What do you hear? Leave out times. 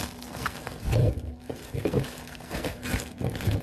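Clear plastic poly bag crinkling and rustling as a packaged hoodie is handled and cut open with scissors, with a few dull thumps.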